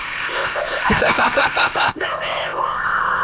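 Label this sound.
woman's voice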